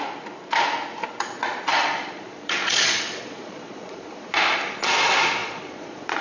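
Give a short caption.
Plastic pry tool working around the edge of a Cisco Meraki MR16 access point's back panel as its locking clips release: a scattered series of sharp clicks and snaps with short scraping rustles between them.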